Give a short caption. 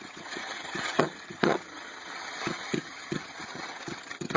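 Consumer firework cakes firing in rapid succession: many irregular launch thumps and shell bursts overlapping, with a continuous crackling hiss between the bangs.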